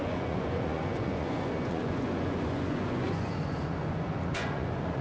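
Steady drone of a running air blower in a blower enclosure: an even low hum with a faint high whine above it. A brief hiss sounds near the end.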